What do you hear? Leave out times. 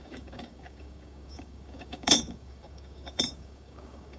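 Scattered small metal clicks and clinks of chainsaw engine parts being handled at the flywheel end of the crankshaft.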